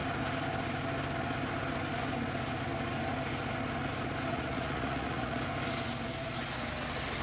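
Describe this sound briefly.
Engine driving a portable circular sawmill, running steadily with the saw blade spinning free between cuts.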